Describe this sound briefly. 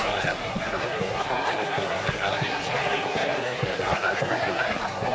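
Crowd chatter at an outdoor street market: many people talking at once, with footsteps on paving tapping steadily underneath.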